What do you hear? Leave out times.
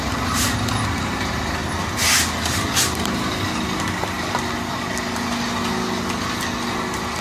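Model railway train, a Class 37 diesel hauling a long rake of coaches, running on the layout track: a steady low running hum that fades as the train moves away, with a few sharp clicks.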